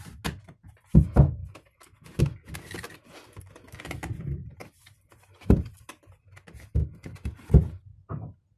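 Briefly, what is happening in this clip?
Irregular clicks and knocks as a credit card is worked along the seam of an Alldocube M5 tablet's back cover to pry it apart, with the case being handled between them.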